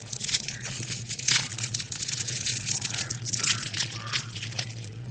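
Thin plastic wrapper crinkling and crackling irregularly as small clear packaging is handled and torn open by hand, over a steady low hum.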